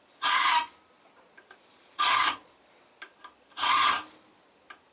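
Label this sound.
hand file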